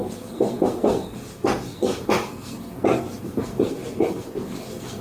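Marker pen writing on a whiteboard: a faint run of short, irregular strokes as letters are drawn.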